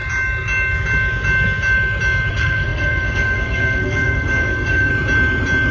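Approaching BNSF freight train's diesel locomotives giving a steady low rumble. Over it comes a steady ringing in several high tones that pulses about three times a second.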